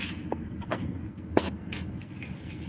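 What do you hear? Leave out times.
Tape measure being worked against a sheet-metal HVAC cabinet: a handful of sharp clicks and taps scattered over a steady low hum.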